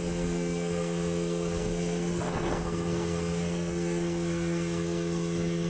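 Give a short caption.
Speedboat engine running at a steady, unchanging pitch while the boat is under way, heard from on board.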